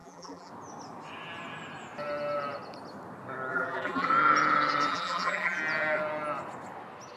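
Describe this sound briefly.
A flock of sheep and lambs bleating: about eight separate calls from several animals, some higher-pitched than others, with short pauses between them.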